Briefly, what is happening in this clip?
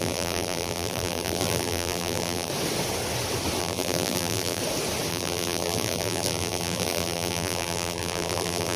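Water rushing steadily through a breach in a beaver dam made mostly of peat, the pond behind it draining fast.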